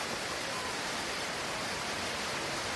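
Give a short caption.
Steady rush of flood water pouring down the canyon set, an even noise that holds at one level.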